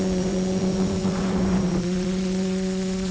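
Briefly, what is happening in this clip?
Quadcopter's electric motors and propellers humming steadily in flight.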